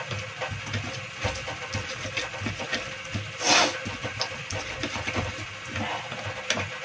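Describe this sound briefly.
Stone pestle grinding and scraping wet chili spice paste in a shallow cobek mortar: continuous irregular scraping with scattered sharp knocks of stone on stone.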